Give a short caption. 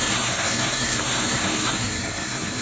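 Automatic padlock assembly machines running.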